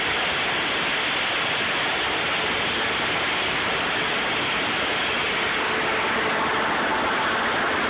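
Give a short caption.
Perkins 6354 turbocharged six-cylinder diesel engine running steadily on a generator set.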